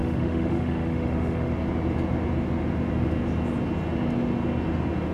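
Boeing 737 cabin noise by the wing during the climb after takeoff: the jet engines and rushing air make a steady drone, with a low hum and a few steady tones.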